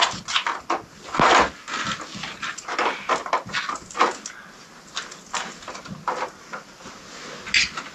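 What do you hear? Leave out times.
Irregular scraping and rubbing with many light knocks and clicks, coming in bursts with short pauses between them.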